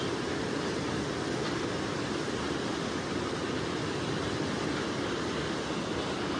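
Rake of empty sugarcane bins rolling along cane tramway track, a steady rolling noise of steel wheels on rails.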